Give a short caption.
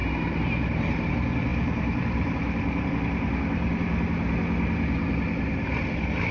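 Diesel semi-truck engine idling steadily.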